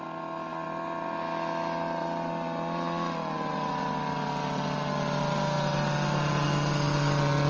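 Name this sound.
model airplane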